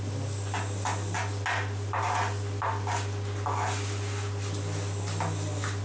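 Kitchen knife cutting and scraping roasted red peppers on a wooden cutting board: a run of short taps and scrapes, mostly in the first half, over a steady low hum.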